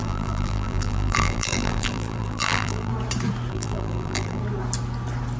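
Metal fork clinking against a glass baking dish while scooping salad: three sharp clinks between about one and three seconds in, then a few lighter taps.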